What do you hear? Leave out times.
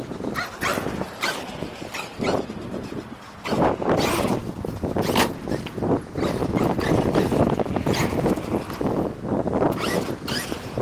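Traxxas E-Revo 2.0 electric RC monster truck driving in bursts.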